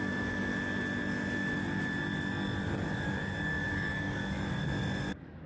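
Robowash touchless car-wash gantry running during its bug-remover (fly chemical) stage: a steady drone of its pump and motors with a constant high whine. It stops abruptly near the end.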